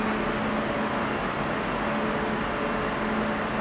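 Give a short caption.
Steady mechanical rumble and rush from an engine or machinery, with a low hum that fades in and out.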